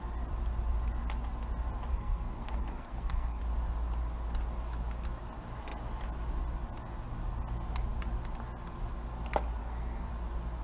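Balisong (butterfly knife) being flipped, its handles clicking irregularly against the blade and each other, with one sharper click about nine seconds in, over a low steady rumble.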